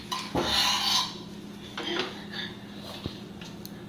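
Irregular clinks and short scrapes of a spoon against a cup or dish, a handful of separate small knocks spread over a few seconds.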